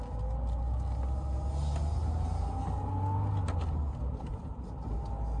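Lada Niva heard from inside the cabin, pulling away from a standstill. A deep engine rumble comes in as it moves off, under a whine that climbs steadily in pitch. The sound eases briefly about four and a half seconds in.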